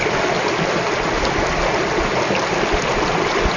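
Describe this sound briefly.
Small forest brook running over rocks: a steady rush and burble of flowing water.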